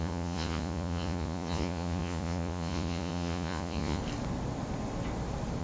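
A person chewing a bite of Tigre, a moist chocolate-chip financier with ganache: faint scattered mouth clicks over a steady low hum.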